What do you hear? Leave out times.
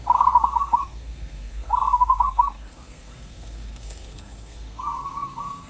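Zebra dove (perkutut) singing.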